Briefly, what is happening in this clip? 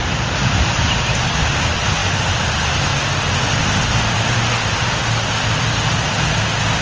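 Steady outdoor background hiss.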